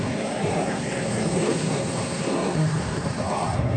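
A voice calling out a start countdown, one drawn-out call about every second, over the steady hum of an idling vehicle engine.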